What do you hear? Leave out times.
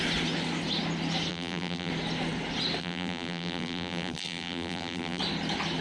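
Dogs moving about on a tiled floor: faint clicks and scuffs of their claws over a steady low hum.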